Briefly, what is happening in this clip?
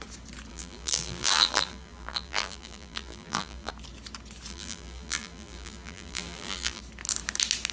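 Kinder Joy egg packaging being peeled and torn open by hand: the plastic-and-foil wrappers crinkle and tear, and the plastic egg shells give irregular clicks and snaps.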